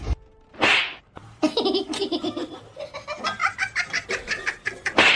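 A person laughing in a long run of quick, breathy bursts, with a short noisy burst about half a second in and a louder one near the end.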